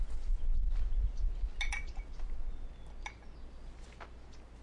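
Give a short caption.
Low, uneven rumble of wind buffeting the microphone, with a dozen or so scattered light clicks and clinks, a few of them with a short ring.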